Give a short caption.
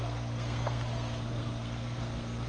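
1991 Suzuki Sidekick's 1.6-litre eight-valve four-cylinder engine running with a steady low hum as it rolls slowly along, with tyre noise from the rocky dirt track.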